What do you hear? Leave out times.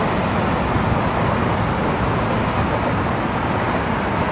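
Steady city road traffic.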